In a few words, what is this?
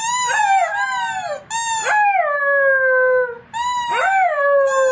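dog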